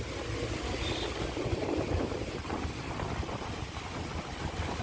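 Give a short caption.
Cabin noise inside a moving bus: steady engine and road rumble.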